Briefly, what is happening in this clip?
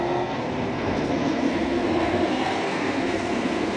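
A pack of Sportsman-class stock cars racing past at speed, their V8 engines running hard.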